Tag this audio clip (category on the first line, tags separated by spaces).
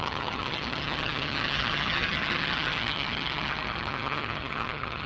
Sound effects > Vehicles
Tampere field-recording Car